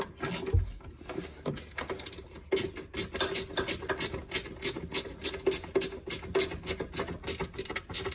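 Ratchet wrench clicking as a bolt is tightened: a long run of quick, even clicks, about five a second, that stops near the end.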